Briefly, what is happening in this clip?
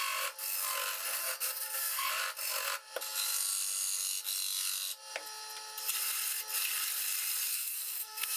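Wood lathe spinning a basswood disc while a turning gouge cuts its face: a dense scraping hiss over steady tones from the machine.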